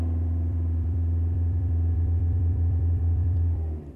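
Toyota car engine held at raised revs with the accelerator pressed, a steady low drone heard inside the cabin. It drops away sharply at the very end as the throttle is let off.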